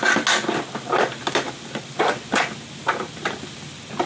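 Scissors snipping and clicking at toy packaging in short, irregular cuts, with small snaps of plastic and cardboard.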